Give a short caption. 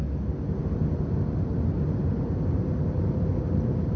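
Jet airliner cabin noise during the climb after takeoff: a steady, loud low rumble of the engines and airflow heard from a seat over the wing.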